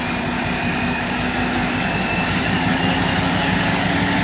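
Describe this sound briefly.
Class 56 diesel locomotive's Ruston-Paxman V16 engine opening up and pulling away with a train of coal hopper wagons.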